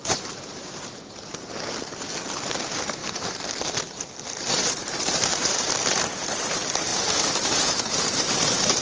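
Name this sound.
leaf rustling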